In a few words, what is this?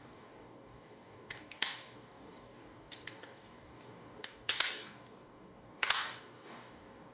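plastic housing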